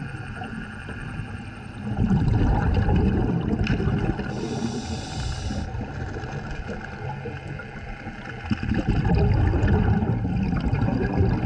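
Scuba diver breathing through a regulator underwater: a hiss on each inhale and a rush of bubbles on each exhale, about two breaths.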